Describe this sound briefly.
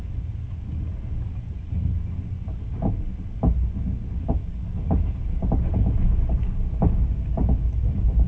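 Electric train running, heard from inside a carriage.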